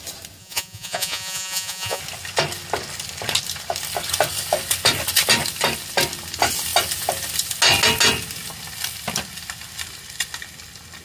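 Spatula scraping and tapping against a stainless steel frying pan as eggs are stirred and broken up, sizzling in oil. There is a louder clatter about seven and a half seconds in, then only faint sizzling.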